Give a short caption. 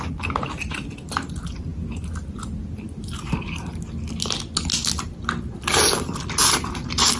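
Close-miked eating of shrimp and catfish: wet chewing, biting and lip smacks, with many irregular clicks and crunches.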